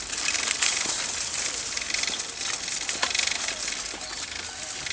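Outdoor village ambience: a steady hiss with a few sharp ticks scattered through it.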